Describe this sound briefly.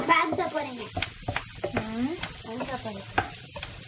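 Chopped onion sizzling in a nonstick frying pan while a wooden spatula stirs it, scraping and knocking against the pan many times over a steady frying hiss.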